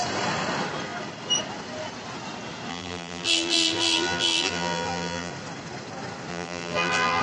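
Busy street traffic noise with vehicle horns: three short horn blasts about three and a half seconds in, and another horn sounding near the end.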